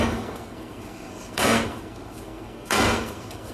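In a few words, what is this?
dough slapping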